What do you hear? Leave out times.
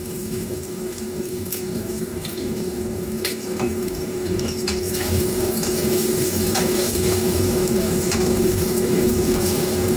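Spring rolls (lumpia shanghai) deep-frying in a pot of hot oil, bubbling and crackling steadily, with a spatula scraping and stirring diced meat in a wok. A steady hum runs underneath.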